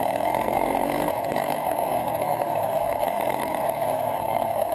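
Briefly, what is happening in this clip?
Yamaha YZ450F four-stroke single-cylinder dirt bike engine running at riding speed.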